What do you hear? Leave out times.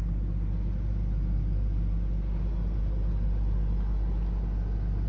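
2002 Land Rover Discovery's engine idling steadily shortly after a cold start, heard from inside the cabin as a low rumble.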